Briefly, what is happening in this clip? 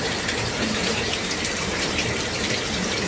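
Water running steadily in an even hiss, with a few faint clicks and taps over it.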